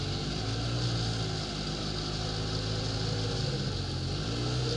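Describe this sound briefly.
Snowmobile engine running while riding, heard close up from the machine itself, its pitch rising and falling with the throttle.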